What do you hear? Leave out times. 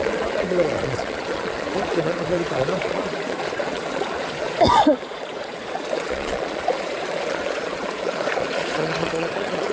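Shallow rocky creek running and trickling over stones, with hands stirring the water.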